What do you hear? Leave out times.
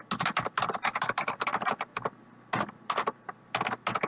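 Typing on a computer keyboard.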